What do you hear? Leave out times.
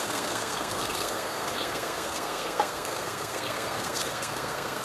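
Outdoor ambience at a rural level crossing with its barriers down.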